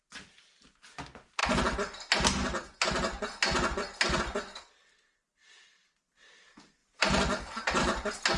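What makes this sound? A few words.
jackhammer engine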